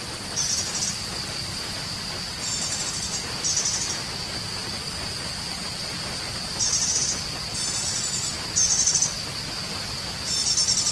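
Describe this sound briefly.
Steady, high-pitched drone of insects in the forest canopy.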